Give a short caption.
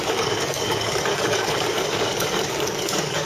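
Electric drive motor and gears of a child's ride-on toy car whirring steadily while the car drives, with its hard wheels rolling on concrete.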